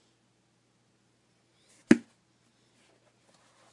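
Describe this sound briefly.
Books being handled on a shelf.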